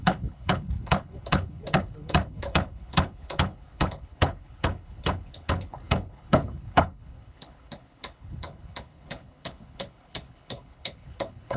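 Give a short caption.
A hammer driving nails into wooden boards.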